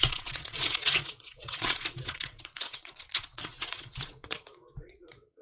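Foil trading-card pack wrapper being torn open and crinkled: a dense run of crackling that thins out about four and a half seconds in, followed by lighter handling of the cards.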